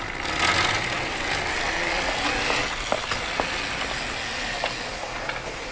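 Electric hub-motor trike driving across a grassy lawn: tyres rolling and the frame and fittings rattling, with a few scattered clicks and knocks.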